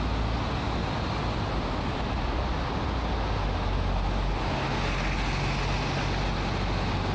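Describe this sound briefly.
Steady road traffic on a multi-lane city road: a continuous hum of car engines and tyres as vehicles pass.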